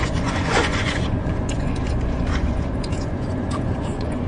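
Paper fast-food packaging rustling and crinkling as fries are picked out and eaten, with scattered crisp ticks, over a steady low rumble inside the car.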